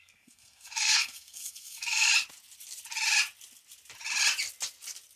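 Pet bird squawking loudly four times, about once a second, after a short falling whistle at the start.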